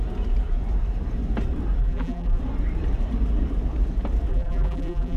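Alishan Forest Railway train hauled by a DL-41 diesel locomotive, running along the narrow-gauge line: a steady low rumble with a few sharp clicks.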